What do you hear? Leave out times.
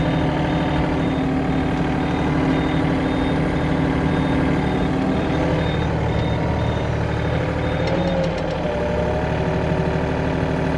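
Excavator's diesel engine running steadily while its hydraulics swing the boom with a slung load.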